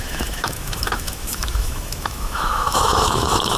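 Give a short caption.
Spinning rod and reel in use: a few small tackle clicks.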